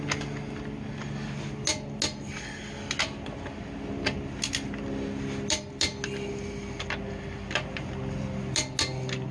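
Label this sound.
torque wrench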